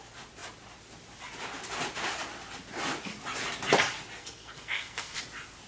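A mini goldendoodle panting in short, irregular, noisy breaths, the loudest a little past the middle.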